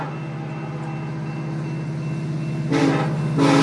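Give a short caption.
Canadian National diesel locomotive approaching with its engine running, blowing its horn for the grade crossing.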